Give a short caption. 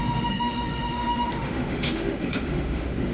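Metal spoon clinking and scraping against a ceramic soup bowl and plate as soup is ladled over momos.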